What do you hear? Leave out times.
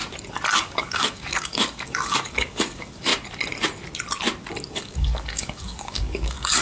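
Close-miked chewing of juicy steamed meat dumplings (manti): soft, wet mouth sounds with many short, sharp clicks.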